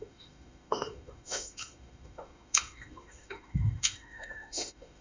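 Close-up wet eating sounds: scattered lip smacks, clicks and chewing as rice and braised pork hock are eaten by hand, with a dull thump about four seconds in.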